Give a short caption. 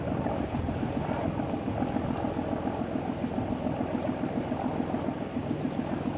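Engine of a two-masted, pirate-ship-style wooden excursion boat running as the boat motors past under power with sails furled: a steady, fast, even throb.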